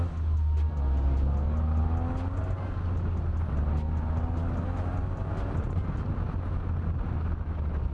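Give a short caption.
Jeep engine accelerating through the gears.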